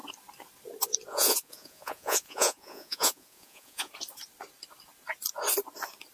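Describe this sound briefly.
Mouth sounds of eating thick black bean sauce noodles: wet chewing and smacking clicks, with several slurps of noodles.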